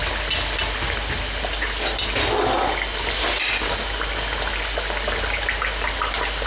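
Samosas deep-frying in hot oil in a karahi: a steady sizzle full of small crackles and pops. A metal slotted spoon turning them gives a few sharper clicks against the pan, the loudest about three and a half seconds in.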